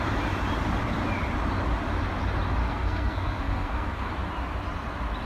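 Class 142 Pacer diesel multiple unit, coupled to a Class 153, pulling away into the distance: a low diesel rumble that slowly fades.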